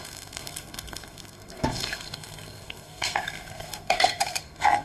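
A spoon stirring onion soup mix into water, mostly soft, with a few short clinks of the spoon against the container in the second half.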